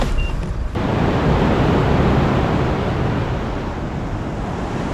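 Rough sea surf washing against the concrete tetrapods of a breakwater, mixed with wind on the microphone: a steady rushing noise that sets in about a second in.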